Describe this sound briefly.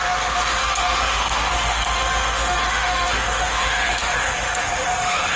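Eerie droning soundtrack of a horror video: a steady noisy drone with a constant high-pitched whine and a low hum underneath.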